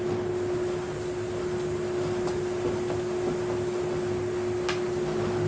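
A steady hum on a single pitch, with a couple of sharp clicks, one right at the start and one about four and a half seconds in.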